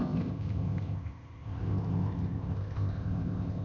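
Off-road race truck engine revving hard at a peak to start, easing off with a brief drop about one and a half seconds in, then back on the throttle and holding steady.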